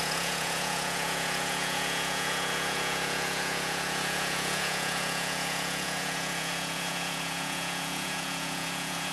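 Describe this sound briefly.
Workforce pressure washer's 163 cc overhead-valve single-cylinder petrol engine running steadily at constant speed.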